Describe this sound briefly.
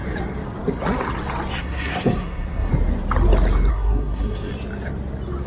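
Water lapping and sloshing against a small wooden canoe, with scattered knocks and rustles of a hand line being hauled in, over a low steady rumble.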